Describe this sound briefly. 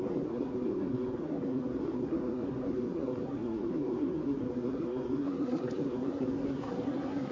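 Forced-air propane burner of a home-built casting furnace running steadily, fed by a blower salvaged from a microwave oven, with a few faint clinks.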